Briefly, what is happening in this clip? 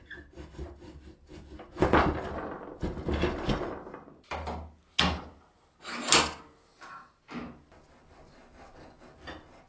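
A blowtorch hisses briefly on the rust-seized gear nut of an antique cast-iron potato peeler.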